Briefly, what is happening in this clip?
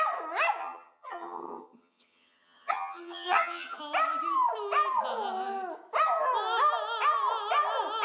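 Small black-and-tan dog howling with its head thrown back, in rising-and-falling wails.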